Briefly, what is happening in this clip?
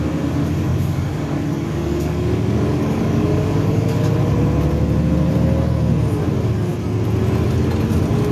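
Inside an Irisbus Citelis city bus under way.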